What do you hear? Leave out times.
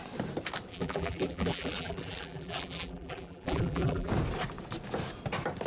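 Ford F-150 plastic interior door panel being popped off the door: a string of irregular clicks, knocks and thunks as the panel is worked loose from its retaining clips and handled.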